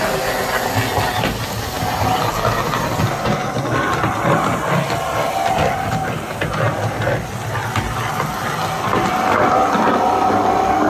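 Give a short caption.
Airfix Class 14xx OO gauge model locomotive chassis running along the track under power: a steady whirring motor whine over busy gear and drive noise, with small clicks. It is a wee bit noisy, a bit of a racket from its many moving parts, but running okay after repair.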